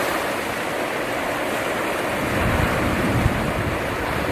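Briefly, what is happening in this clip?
Sea waves breaking and washing over a rocky shore.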